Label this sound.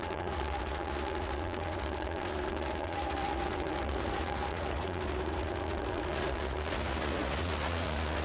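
motorcycle engine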